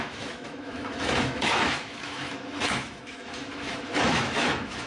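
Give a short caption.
Cardboard packaging being cut and torn open and pulled off a plastic water tank: an uneven run of rips, scrapes and rustles.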